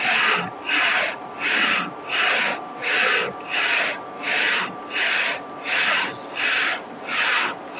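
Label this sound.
printer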